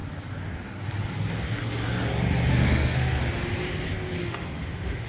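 A road vehicle driving past: engine hum and tyre noise swell to a peak about halfway through, then fade away.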